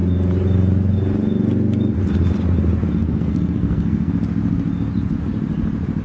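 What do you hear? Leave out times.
A motor running steadily: a low hum with a slight change in pitch a couple of times.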